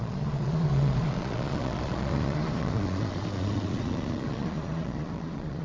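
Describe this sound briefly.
A motor vehicle's engine running.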